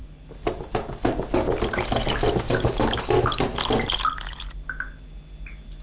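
Water spraying and splattering as long wet hair is shaken out: a dense run of quick drips and splashes lasting about four seconds, then two short faint chirps.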